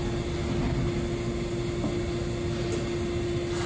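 Bombardier R179 subway train standing at the platform with its doors closed, its on-board equipment giving a steady hum with one held tone over a general rush of noise.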